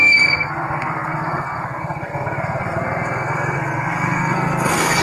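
Steady low engine rumble of a vehicle moving slowly through street traffic. A short high-pitched beep comes just after the start, and a brief hiss near the end.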